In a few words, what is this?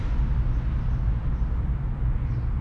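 motorcycle engine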